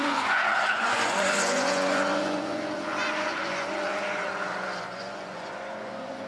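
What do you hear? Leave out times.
Drift cars sliding sideways through a bend one after another, engines revving up and down over loud tyre squeal.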